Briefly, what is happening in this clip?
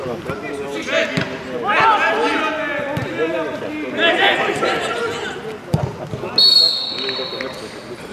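Men's voices calling out across a training pitch.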